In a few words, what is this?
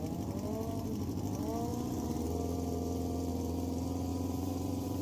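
motorcycle engine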